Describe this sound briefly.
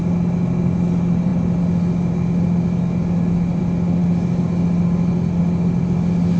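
JR Hokkaido KiHa 40 diesel railcar's engine idling steadily, a constant low hum.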